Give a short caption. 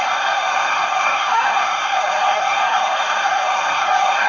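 Bachmann Class 37 model's DCC sound decoder playing the diesel engine idling through its small on-board speakers: a steady, thin hum of many held tones with no deep bass.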